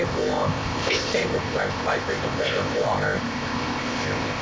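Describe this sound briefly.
New Flyer DE60LFR diesel-electric hybrid articulated city bus running steadily at a stop.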